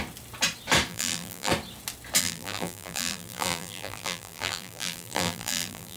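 Hot oil popping and spitting in a cast-iron skillet around frying pancakes: about a dozen sharp, irregular pops.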